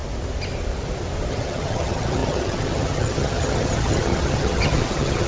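Steady, loud rushing of wind on a treetop nest camera's microphone, swelling slowly. A few faint short bird calls come through, about half a second in and again near the end.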